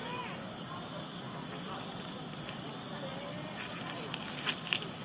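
Steady high-pitched drone of insects, with faint chirps beneath it and a couple of small clicks near the end.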